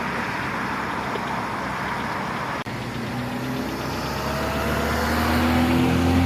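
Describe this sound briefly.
A car passing on a road: over a steady background hiss.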